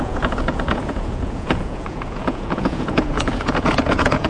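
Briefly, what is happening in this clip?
Wind buffeting the camera microphone over the rumble and rattle of an electric scooter rolling over rough, wet pavement, with many small knocks from bumps in the road.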